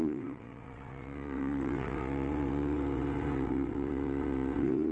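Honda CG 160 Start's single-cylinder engine revved up sharply and dropped back twice, at the start and again near the end: throttle pops to lift the front wheel into a low-speed wheelie. In between it runs steadily under light throttle, climbing a little in pitch about two seconds in.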